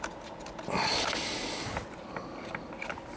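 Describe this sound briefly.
Sharp plastic clicks and taps, about seven spaced through the time.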